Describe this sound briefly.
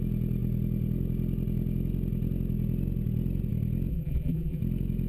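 Yamaha YZF-R1 inline-four sportbike engine running close by: a steady idle.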